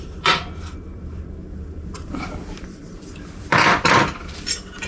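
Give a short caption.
Metal clinks, clanks and light scrapes as hand tools and a steel square are handled against a belt grinder's steel platen and work rest: scattered single clinks.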